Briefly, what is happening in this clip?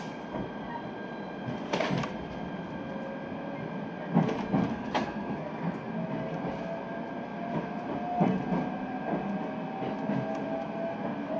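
Inside a local electric train pulling away from a station and accelerating.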